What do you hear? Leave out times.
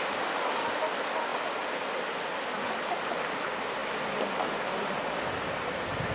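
Ocean surf breaking in a steady hiss.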